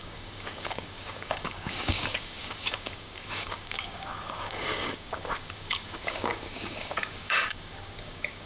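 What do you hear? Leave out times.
Close-up chewing of a mouthful of canned sprats in oil, with many small wet clicks from the mouth.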